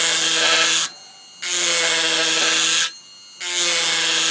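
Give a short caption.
Handcraft Deluxe HCT-30S electric carving machine.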